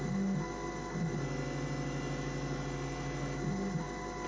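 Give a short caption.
Rownd desktop CNC lathe turning aluminium bar stock.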